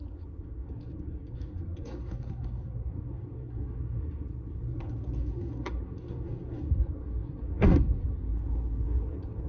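Chevrolet 2500 pickup's door shut with a single heavy thud about seven and a half seconds in, after a few small clicks and handling sounds, over a faint steady hum.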